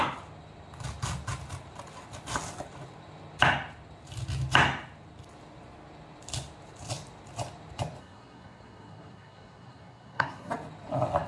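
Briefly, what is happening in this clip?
Chef's knife slicing through a wedge of cabbage and knocking on a wooden chopping board, in irregular runs of cuts.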